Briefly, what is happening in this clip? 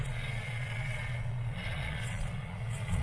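Engine of a lifted Toyota Hilux pickup running at low revs as it crawls down a steep dirt slope toward the microphone, growing louder as it nears; the engine note drops just before it passes.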